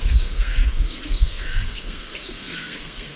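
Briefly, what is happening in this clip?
Small birds chirping in quick series of short, high calls, over a low, uneven rumble.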